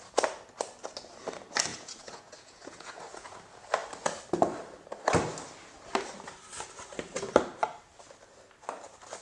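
A cardboard product box being handled and opened by hand: irregular scrapes, taps and rustles as the box is turned, the lid is lifted and the packed contents are moved.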